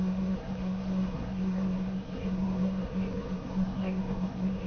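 Peregrine falcons calling at the nest: a thin, high call repeated about every 0.8 s, six times, each held briefly and then dropping in pitch. A steady low hum underlies it.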